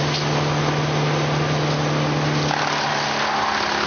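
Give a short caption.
Wood chipper chipping leafy tree branches.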